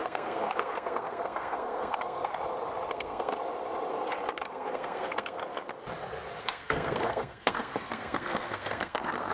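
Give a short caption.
Skateboard wheels rolling over rough asphalt and concrete, with sharp clacks of the board popping and landing scattered throughout.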